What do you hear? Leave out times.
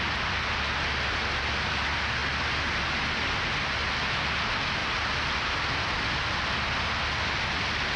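Cessna 140A's piston engine and propeller running steadily, a loud, even drone with a low hum under broad rushing noise, the engine's newly installed cylinder being broken in.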